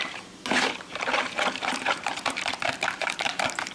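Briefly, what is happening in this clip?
Metal wire whisk beating eggs in a plastic bowl.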